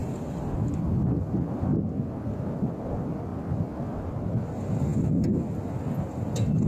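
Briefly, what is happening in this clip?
Strong wind buffeting the microphone: a low, gusty rumble that swells and eases several times.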